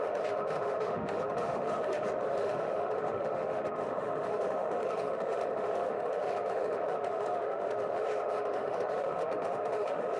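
Cargo bike riding along a wet paved lane: steady tyre and wind noise carried through a camera case hard-mounted to the bike's frame, with many small ticks and rattles from the frame and case.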